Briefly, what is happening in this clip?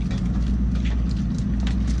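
Boat motor running steadily underway.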